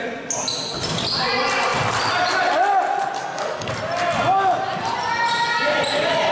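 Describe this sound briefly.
Players and spectators shouting in an echoing gymnasium during a basketball game, with a basketball bouncing on the hardwood.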